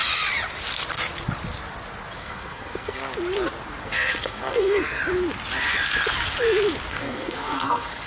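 Waterbirds calling, gulls among them: a string of short calls, most of them in the second half.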